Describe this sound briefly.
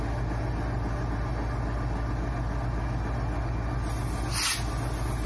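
Diesel locomotive engine sound for a WDG-4G, running steadily with a deep throb.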